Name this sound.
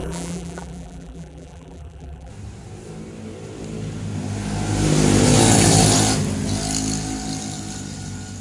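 vehicle engine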